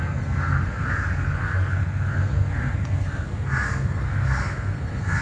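Crows cawing, a run of short calls about two a second, over a steady low rumble.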